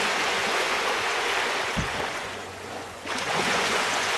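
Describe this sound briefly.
Small sea waves washing in.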